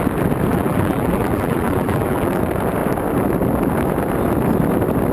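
Fan blowing hot air through a car air-conditioning radiator used as a heat exchanger, a loud steady rush of air, with the air stream buffeting the microphone.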